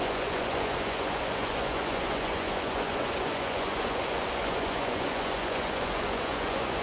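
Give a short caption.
Rocky forest stream rushing steadily over stones, an even, unbroken wash of water.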